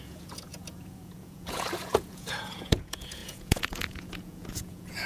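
A largemouth bass being landed and handled in a plastic fishing kayak: small water splashes and rustling, with two sharp knocks a little under a second apart about two and a half seconds in.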